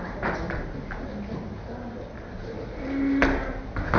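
Bare feet thumping and landing on foam floor mats as children perform jumping kicks: several short thumps in the first second or so, then a louder sharp smack about three and a half seconds in, just after a brief held vocal sound.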